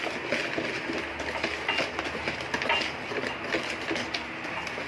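Wire balloon whisk beating thick sponge-cake batter in a plastic bowl: a quick run of wet swishing with small clicks of the wires against the bowl, a couple of sharper ticks among them.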